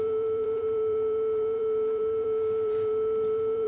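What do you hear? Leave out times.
Steady mid-pitched tone from an FG100 DDS function generator putting out a triangle wave, heard through a receiver's speaker. The tone is unbroken and even in level, with faint higher overtones.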